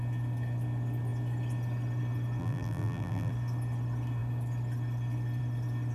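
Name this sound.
water pump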